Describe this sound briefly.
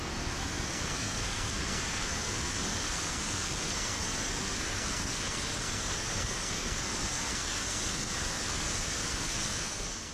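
White Horse Rapid, a Class III rapid on the Potomac River running high at a 6.9 ft gauge reading: a steady rushing of fast whitewater through a long train of standing waves.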